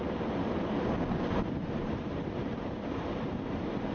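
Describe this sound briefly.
Strong storm wind buffeting the camera microphone.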